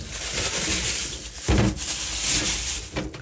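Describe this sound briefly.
Kitchen tap running into a glass bowl of figs in a stainless steel sink, the stream splashing over the fruit as it is rinsed by hand.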